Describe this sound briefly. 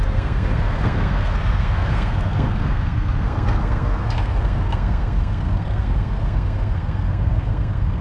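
1952 Ferguson TED-20's 2.1-litre four-cylinder petrol/TVO engine running steadily under load as the tractor pulls a two-furrow mounted plough, with occasional light ticks over the engine note.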